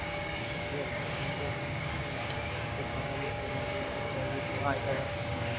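Indoor market background: a steady machine hum with a few held tones, under faint voices talking nearby, and a short voice about four and a half seconds in.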